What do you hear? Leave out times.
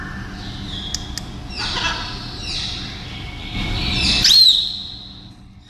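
Yellow-crowned amazon parrot whistling and calling.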